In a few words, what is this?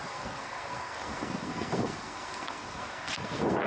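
wind noise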